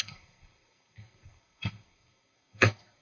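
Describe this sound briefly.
Computer keyboard keystrokes.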